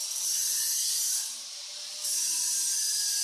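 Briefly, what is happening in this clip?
Power tool running in three bursts with a loud, high-pitched hissing whine.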